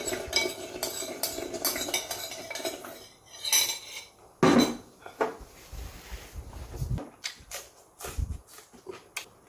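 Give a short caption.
Cutlery clinking and scraping against dishes in irregular bursts while food is eaten, with a few dull thumps.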